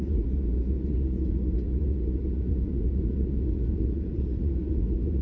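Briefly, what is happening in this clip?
Steady low cabin rumble of a Boeing 737-800 taxiing toward the runway, its CFM56-7B engines at taxi thrust, heard from a window seat beside the wing.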